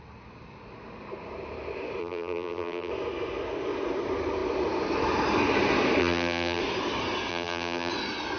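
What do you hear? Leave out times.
Romanian 060-EA (LE 5100 kW) electric locomotive hauling a passenger train past.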